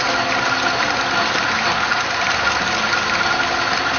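1927 South Bend 9-inch metal lathe running just after switch-on, its 1/3 hp electric motor driving the belts and gear train with a steady whine over a dense, even rattle.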